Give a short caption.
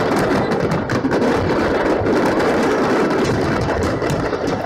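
Large aerial fireworks display: shells bursting in rapid, overlapping succession, booms and crackles running together almost without a break, loud.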